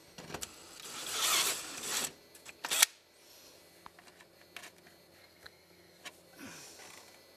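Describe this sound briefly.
Hand work with small metal hardware and a hand tool at a truck's sheet-metal firewall.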